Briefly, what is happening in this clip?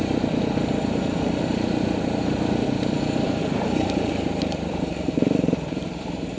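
Dirt bike engine running as it is ridden along a rough wooded trail.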